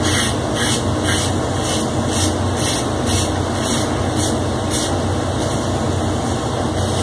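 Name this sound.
safety razor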